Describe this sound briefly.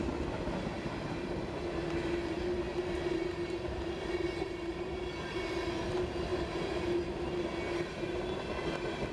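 Freight train cars, mostly tank cars, rolling past at a grade crossing: a continuous loud rumble with the clickety-clack of steel wheels over the rail joints, over a steady hum.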